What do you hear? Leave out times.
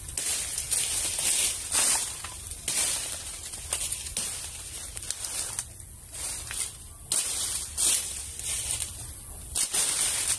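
Irregular sharp knocks and cracks, close and uneven in spacing, with a faint steady hiss behind them.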